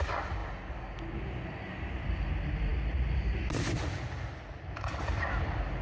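Aerial firework shells bursting in three sharp bangs: one at the start, one about three and a half seconds in and one about five seconds in. Brief crackling follows the first and last.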